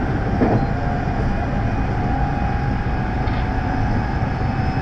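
JR West 223 series electric train running, heard from inside its leading motor car: a steady rumble of wheels on the rails, with a steady high tone joining about one and a half seconds in.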